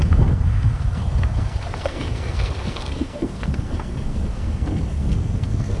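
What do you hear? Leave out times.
Wind rumbling on the microphone with water against a bass boat's hull.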